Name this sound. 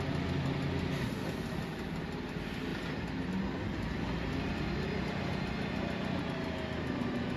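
garbage truck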